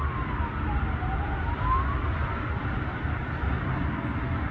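Wailing emergency siren, its pitch slowly rising and falling over a few seconds, with two sweeping tones crossing each other, over a steady low rumble.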